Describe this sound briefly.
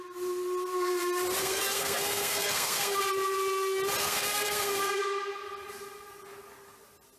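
Steam locomotive 46100 'Royal Scot' sounding its whistle.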